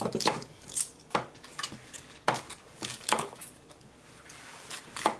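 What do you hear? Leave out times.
Kitchen knife chopping cabbage leaves on a plastic cutting board.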